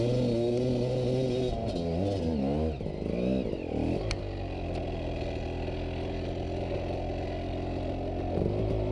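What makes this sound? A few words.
dirt bike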